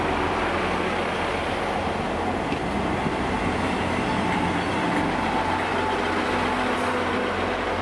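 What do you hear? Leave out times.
GWR Intercity Express Train (Hitachi Class 800-series multiple unit) moving slowly along the platform. It gives a steady low mechanical hum with wheel and running-gear noise, unchanging in level.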